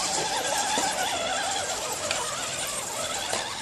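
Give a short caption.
High-pitched whine and squeal from Axial SCX10 RC crawler trucks with Holmes Hobbies motors driving.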